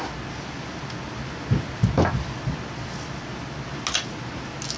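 Wooden knocks and thumps as a Les Paul neck, its glue joint softened by steam, is rocked and worked loose from the body: a cluster of low knocks about two seconds in and a sharp double click about four seconds in, over a steady hiss.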